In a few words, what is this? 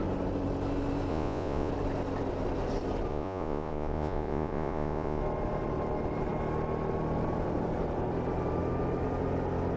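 go-kart engine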